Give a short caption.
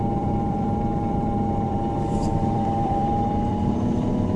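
A MAN Lion's City CNG bus's six-cylinder natural-gas engine and ZF Ecolife automatic gearbox, heard from on board as a whine over a low road rumble, its pitch rising and falling as the bus accelerates, changes gear and slows.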